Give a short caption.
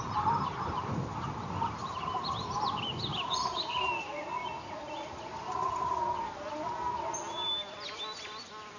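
Several small birds chirping and calling throughout, over a steady wavering hum and a low rumble.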